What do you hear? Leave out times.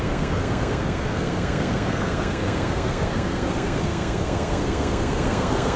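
Ocean surf breaking and washing up a sandy beach.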